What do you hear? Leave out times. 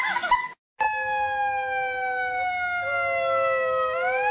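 A long siren-like wail: one pitched tone that slowly falls, sweeps up.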